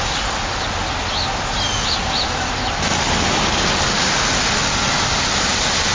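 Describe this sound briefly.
Steady outdoor city background noise, a low rumble of distant traffic.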